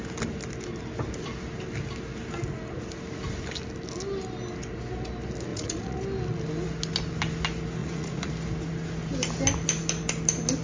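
A plastic spoon tapping and cracking the shell of a balut egg: scattered taps at first, then a quick run of about four taps a second near the end. A steady low hum and faint voices sit underneath.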